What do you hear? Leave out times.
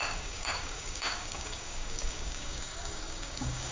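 Chopped shallots sizzling in hot coconut oil in a nonstick kadai, with a dozen or so sharp clicks of a wooden spatula knocking against the plate and pan as they are scraped in and stirred.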